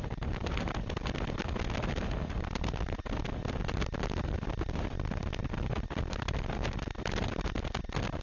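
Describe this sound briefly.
Touring motorcycle riding steadily at road speed, its engine drone mixed with a steady rush of wind on the onboard microphone.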